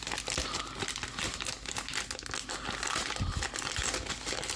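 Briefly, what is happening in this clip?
An eBay padded mailer being crinkled and torn open by hand: an irregular run of crackles, rustles and short rips.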